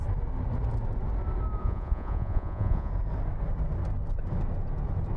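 Cabin sound of the Rimac Nevera electric hypercar being driven fast: a steady low road and tyre rumble with a faint whine that slides slowly in pitch.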